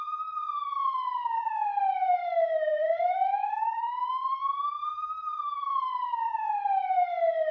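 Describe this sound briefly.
Emergency vehicle siren sounding in wail mode.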